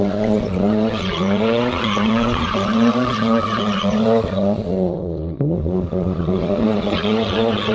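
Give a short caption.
BMW E30 drifting.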